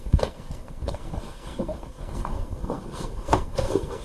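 A cardboard case of trading card boxes being opened and handled: irregular rustling with scattered light taps and clicks, a few of them close together near the end.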